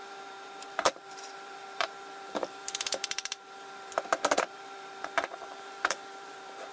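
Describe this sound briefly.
Scattered light clicks and knocks as disassembled power-tool parts (motor housing, field coil, armature) are handled and set down on a wooden workbench.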